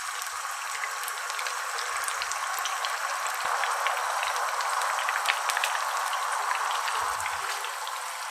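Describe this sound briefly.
Soy sauce and corn-syrup sauce sizzling and bubbling hard on high heat in a nonstick wok.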